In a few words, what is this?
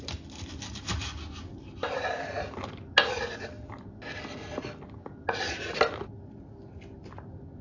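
knife chopping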